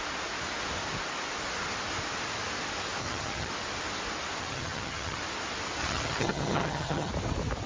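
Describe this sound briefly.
Steady storm noise from typhoon footage.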